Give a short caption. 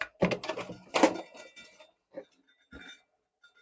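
Pots, pans and utensils knocking and clinking in several bursts of clatter.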